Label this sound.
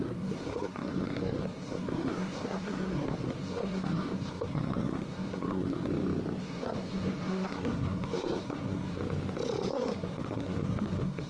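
cat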